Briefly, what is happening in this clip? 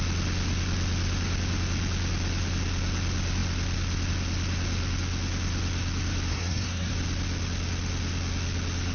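Avro 504K's rotary aero engine running steadily in flight, a low, even drone.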